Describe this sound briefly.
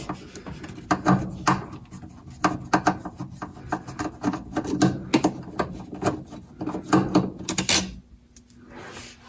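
A screwdriver turning out the Phillips screws of a top-load washer's shifter switch: irregular small clicks and metallic rattles.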